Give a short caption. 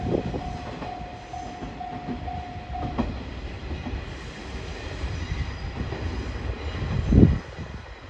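A train passing close by.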